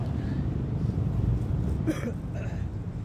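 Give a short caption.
Road traffic heard from a moving bicycle.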